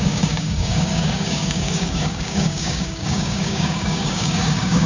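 Steady low rumble with a hiss from an open charcoal kamado fire burning under chicken gyro meat turning on a rotisserie spit.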